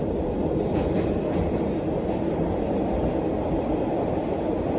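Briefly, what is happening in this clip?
Interior noise of an MBTA Orange Line Hawker Siddeley 01200-series subway car under way: a loud, steady rumble of wheels on rail, with a faint steady hum running through it.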